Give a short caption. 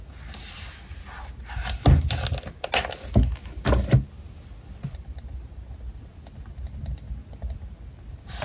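Typing on a laptop keyboard: scattered, fairly quiet keystrokes.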